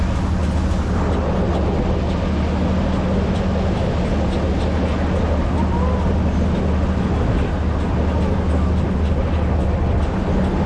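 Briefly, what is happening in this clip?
Tour boat's engine running steadily under way, a low drone heard on board, over a constant rush of wind and water.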